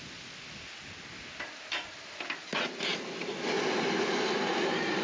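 Gas jet burner being lit: a few sharp clicks, then about two-thirds of the way in the flame catches and the burner runs with a loud, steady rushing under the pot.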